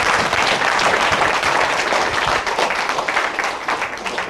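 Church congregation applauding in response to a call to shout hallelujah. The clapping fades steadily and has almost died away by the end.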